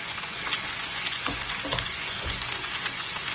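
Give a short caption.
Sliced vegetables frying in hot oil in a pan: a steady sizzle with small crackles, and light rustling and a couple of soft knocks as handfuls of sliced cabbage go in on top of the sweet potato, broccoli and capsicum.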